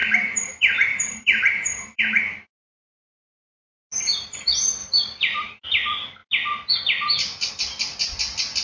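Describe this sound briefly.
Small birds chirping and trilling, several calls overlapping.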